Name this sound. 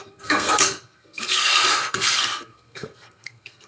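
spatula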